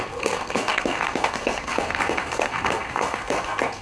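An audience clapping: many individual hand claps, distinct and irregular, several a second.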